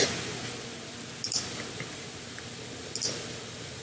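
Computer mouse clicking: a single click right at the start, then two quick double-clicks, about one and a half seconds in and about three seconds in.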